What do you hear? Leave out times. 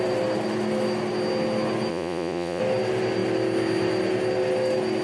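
Upright commercial vacuum cleaner running on carpet: a steady motor whine whose pitch shifts a little as it is pushed along.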